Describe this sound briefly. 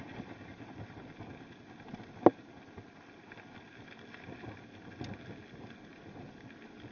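A bike rolling down a rough dirt track, heard from a camera mounted on it.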